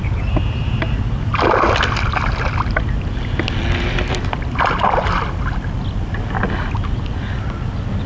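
Wind rumbling on the microphone over water lapping at a rocky lakeshore, with two short splashy bursts about two and five seconds in and a few faint scattered ticks.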